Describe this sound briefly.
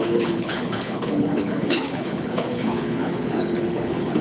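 Cafe clatter: dishes and cutlery clinking now and then over a steady background din.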